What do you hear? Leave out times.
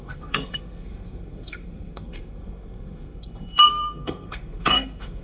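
Metal cutlery clinking against a bowl of bakso (meatball soup): about six separate ringing clinks with gaps between them.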